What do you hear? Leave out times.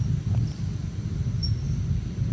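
Outdoor forest ambience: a steady low rumble.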